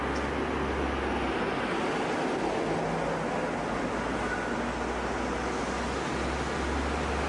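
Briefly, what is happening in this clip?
DB Class 633 diesel multiple unit moving past at close range, its diesel engine running with a steady low hum under the noise of the train.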